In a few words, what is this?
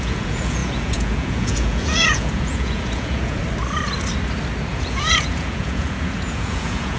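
cat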